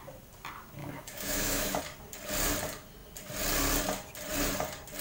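Electric sewing machine stitching a seam along a blouse's neck band in about four short runs, each under a second, with brief pauses between them as the cloth is guided, starting about half a second in.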